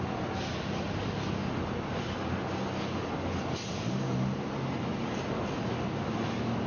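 Airliner jet engines running at idle on the apron: a loud, steady rumble and hum with a brief rush of hiss about three and a half seconds in.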